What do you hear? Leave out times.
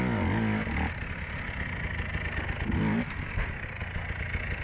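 Dirt bike engine revving in a string of quick throttle bursts.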